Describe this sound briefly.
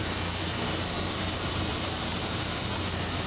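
Electric tattoo machine buzzing steadily as it works.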